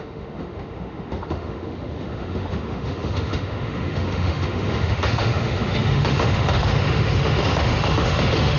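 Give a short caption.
Marine Liner rapid electric train passing close by, its wheels clacking over the rail joints.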